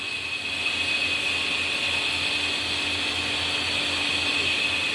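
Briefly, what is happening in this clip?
Namkeen extruder machine running.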